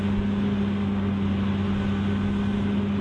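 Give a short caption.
John Deere X9 1100 combine harvester running steadily under load while harvesting canola: a constant, even machine drone with a steady low hum.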